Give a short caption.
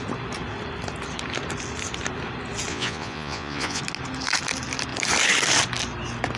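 Cardboard shipping box being handled and pried open.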